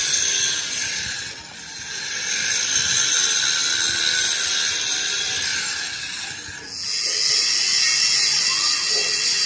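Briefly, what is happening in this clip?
Continuous high-pitched hissing noise of metalworking on a steel tractor trolley, broken by brief pauses a few times.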